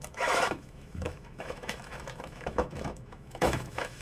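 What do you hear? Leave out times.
Trading cards, card boxes and pack wrappers being handled on a table mat: a string of short rustles, slides and light taps of cardboard and wrapper.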